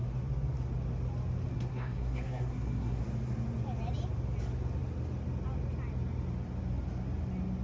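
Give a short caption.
Steady low hum and rumble of city street traffic.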